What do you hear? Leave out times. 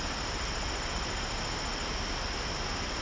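Crickets trilling steadily in high, continuous bands.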